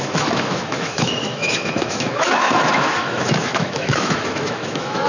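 Badminton rally: rackets striking the shuttlecock in quick, irregular sharp hits, with brief shoe squeaks on the court and the arena crowd briefly reacting about halfway through.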